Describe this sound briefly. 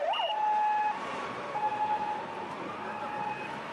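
Police escort sirens of a passing motorcade, several sounding at once.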